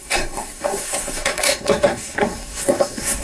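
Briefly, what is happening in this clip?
Screwdriver and spanner tightening a bolt through a wooden bed frame's steel rail: scattered metal clicks, clinks and scrapes.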